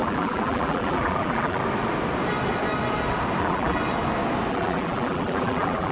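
CRH380B high-speed electric trainset standing at the station platform with its onboard equipment running: a steady, loud rushing noise that does not change.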